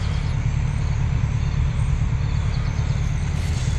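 Steady low rumble of outdoor background noise, with a few faint high chirps about three and a half seconds in.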